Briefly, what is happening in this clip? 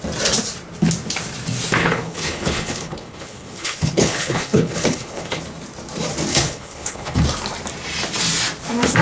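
Packing tape being slit with a knife and a large cardboard monitor box being opened and handled: irregular scraping, tearing and rustling of cardboard, with knocks as the flaps and outer box are pulled up.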